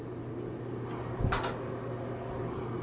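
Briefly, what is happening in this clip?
Blower unit of a Sears Kenmore clothes dryer running steadily with a low hum, pushing air up a duct and out through a roof vent.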